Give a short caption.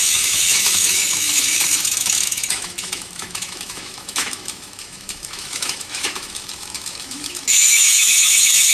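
Kinesis mountain bike's rear hub ratcheting in a steady high buzz as the rear wheel spins on a stand, its Shimano SLX drivetrain being run by hand at the crank.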